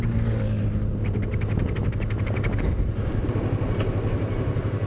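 Yamaha R3 motorcycle's parallel-twin engine running steadily while riding slowly on a gravel road, with a rapid ticking for a couple of seconds near the start.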